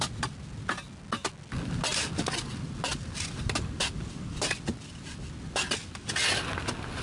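Hand tools working hard earth: a steel digging bar and shovels striking the pit floor in irregular metallic clinks and knocks, two or three a second, with a longer scrape of a shovel through soil near the end.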